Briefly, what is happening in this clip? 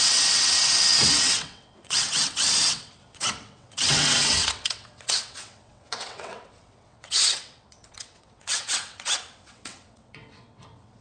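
Makita 18V cordless drill boring through hard high-carbon steel bed-frame angle iron clamped in a vise.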